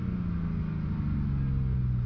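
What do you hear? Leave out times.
Mercedes C32 AMG's supercharged V6 exhaust with a new Magnaflow straight-through muffler, secondary cats deleted and a Magnaflow resonator, heard from inside the cabin. It opens with quick rev rises and falls over a short run of rapid beeps, settles into a steady, slowly falling cruise.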